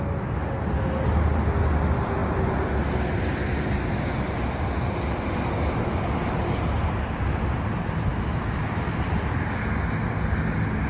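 Steady traffic noise from cars and trucks on an adjacent multi-lane highway: a continuous rush of tyres and engines, with one faint tone that slowly drops in pitch during the first half.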